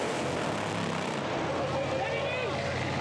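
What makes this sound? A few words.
dragster engine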